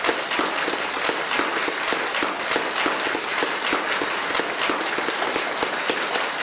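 A small audience applauding: many hands clapping continuously, with one clapper close to the microphone standing out in a steady beat. The applause eases slightly near the end.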